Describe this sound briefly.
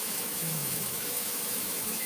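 TOTO handheld shower head spraying water onto a hand and the tiled wall.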